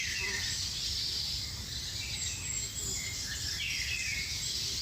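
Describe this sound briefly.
Forest birds chirping and calling faintly, many short high notes and quick whistled glides, over a steady high buzz of insects.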